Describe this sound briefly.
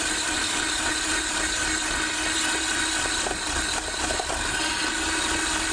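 Electric hand mixer running steadily, its spinning beaters whipping egg white and powdered sugar with lemon juice into glaze in a bowl.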